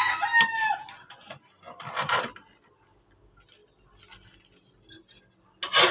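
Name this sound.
rooster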